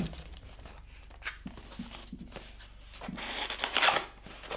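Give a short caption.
Kraft cardboard box being opened by hand: the cardboard rustles, scrapes and tears as the flaps are pulled apart.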